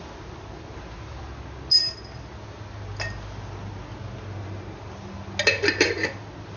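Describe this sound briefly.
Small metal carburetor parts clinking against a glass jar.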